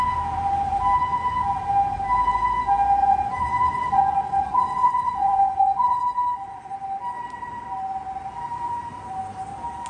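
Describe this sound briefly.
Japanese ambulance siren sounding its two-tone hi-lo call, alternating between a higher and a lower note over and over.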